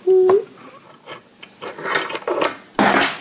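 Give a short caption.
Handling noise from a camera being fiddled with at close range by a young child: irregular taps, clicks and rubs on the device.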